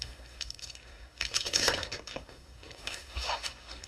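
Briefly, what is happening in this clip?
Makeup being handled, an eyeshadow palette and brush: scattered light clicks, taps and rustles.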